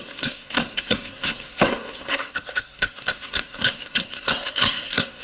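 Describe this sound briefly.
Bamboo being split into thin strips with a knife for basket weaving.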